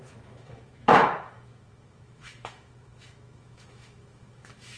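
A single sharp knock in a kitchen about a second in, ringing briefly, followed by a couple of faint clicks.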